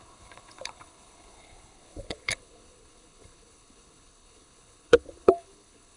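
Sea water heard from a camera going from the surface to underwater beside a rock: a muffled underwater wash with scattered clicks, a few knocks about two and a half seconds in, and two loud sharp knocks about five seconds in, half a second apart.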